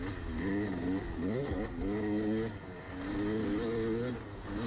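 Yamaha YZ250X single-cylinder two-stroke dirt bike engine revving in about five surges, the pitch rising and falling as the throttle is opened and rolled off while riding a trail.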